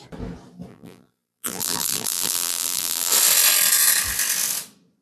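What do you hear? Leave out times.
Metal knocking and scraping as a heavy steel hatch frame is handled.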